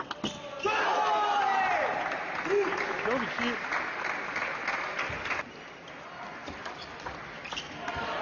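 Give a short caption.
Table tennis rallies: the celluloid ball clicking sharply off bats and table. Between points there are stretches of voices shouting and cheering.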